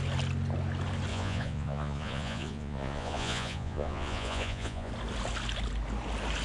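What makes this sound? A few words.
footsteps in water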